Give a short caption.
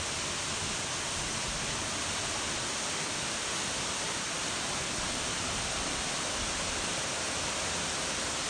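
Slender waterfall splashing into a shallow pool: a steady, even rush of falling water, brightest in the upper range.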